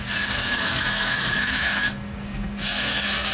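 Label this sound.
hairspray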